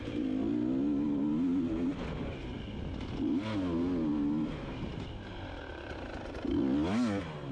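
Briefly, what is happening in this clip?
Dirt bike engine being ridden off-road, revving up and down again and again as the throttle is worked.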